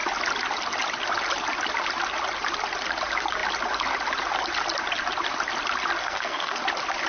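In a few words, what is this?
stream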